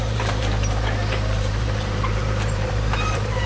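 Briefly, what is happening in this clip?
Kobelco SK50UR mini excavator's diesel engine running steadily as the machine crawls up steel loading ramps onto a truck bed.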